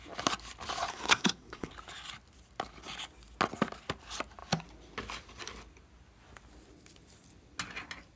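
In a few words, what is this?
packaging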